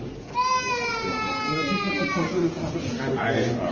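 An infant crying: one cry of about two seconds starting half a second in, its pitch slowly falling, over people talking.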